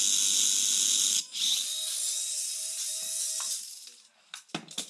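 Electric motor of a toy remote-control car whirring at full speed, cutting out briefly about one and a half seconds in, then a softer steady whine that fades away about four seconds in. A few sharp clicks near the end.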